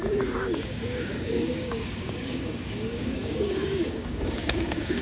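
Several domestic pigeons cooing close by, their coos overlapping and repeating. A sharp click comes about four and a half seconds in.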